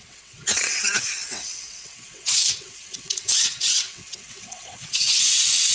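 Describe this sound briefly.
A few short clicks and knocks as a cordless drill is picked up and readied.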